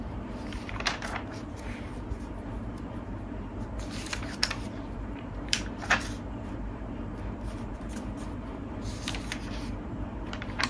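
Pages of a paper comic magazine being turned by hand: short paper rustles and flicks every few seconds, the sharpest pair about halfway through, over a faint steady hum.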